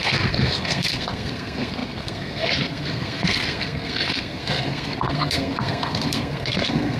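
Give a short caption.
Leaves and twigs rustling and crackling in irregular sharp clicks as someone moves through tree foliage, over a faint low steady hum.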